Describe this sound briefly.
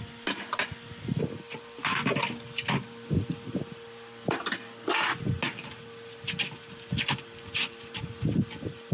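Workshop hand work: irregular clicks, knocks and short scrapes of tools and parts, over a faint steady hum.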